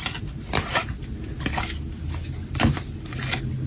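Panini Prizm basketball cards being handled and flipped through in a stack: faint sliding and a few soft clicks of card on card, the loudest a little under three seconds in.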